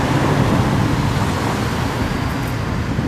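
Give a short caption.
Yamaha Cygnus-X 125 cc single-cylinder scooter engine idling steadily through a JOSHO1 Hyper Racing aftermarket exhaust.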